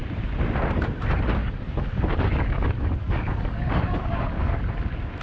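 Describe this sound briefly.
Wind buffeting the microphone of a camera mounted on a mountain bike ridden fast, over the rumble of knobby tyres on a gravel road, with frequent short clicks and rattles from the bike over the rough surface.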